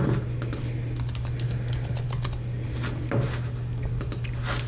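Computer keyboard typing in scattered keystrokes, with a couple of louder taps near the start and about three seconds in, over a low steady hum.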